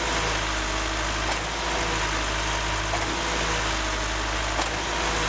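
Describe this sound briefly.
REED A30HP concrete line pump running steadily as it pumps pea-gravel concrete fed into its hopper.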